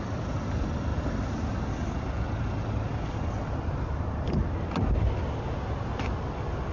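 Driver's door of a 2024 Chevrolet Equinox RS being opened: two sharp clicks about half a second apart from the handle and latch, then a fainter click, over a steady low rumble.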